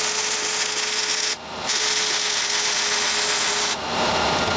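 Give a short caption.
A handheld power tool running against metal with a harsh grinding noise over a steady whine.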